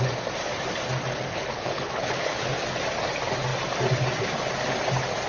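Rainwater rushing and splashing down a downpipe made of stacked clear PET plastic bottles, a steady heavy flow.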